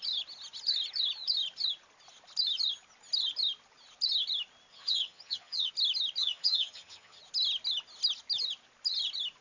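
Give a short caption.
A colony of kecial kuning white-eyes chirping together: rapid, high, short chirps in quick clusters with brief pauses, many birds overlapping.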